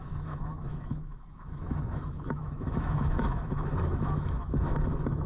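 Kayak being paddled: paddle strokes in the water with a few sharp knocks, over a steady low wind rumble on the microphone.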